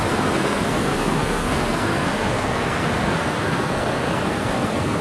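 Mountain river rushing over rocks: a steady hiss of white water.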